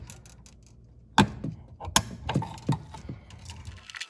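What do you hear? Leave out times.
Hands working in a metal electrical box around a snap-in armored-cable connector.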